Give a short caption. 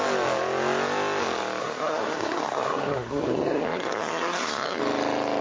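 A car engine revved up and down over and over, each rev climbing and falling back in pitch.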